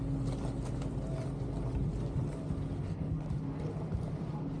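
Vaporetto water bus engine running with a steady low hum as the boat pulls away from a stop. Water rushes along the hull and wind buffets the microphone.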